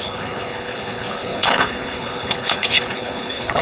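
Spring-loaded desoldering pump (solder sucker) firing with one sharp snap about halfway through, then a few lighter clicks, as melted solder is sucked from a joint on the circuit board.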